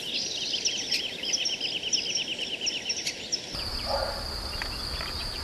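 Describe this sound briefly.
Outdoor country ambience: rapid, rhythmic chirping of insects and birds over a soft hiss.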